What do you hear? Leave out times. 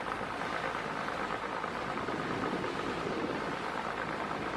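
Steady drone of a passenger river launch's engines under way.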